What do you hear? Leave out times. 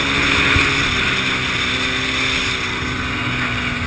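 Enduro motorcycle engine running on board, holding a fairly steady speed.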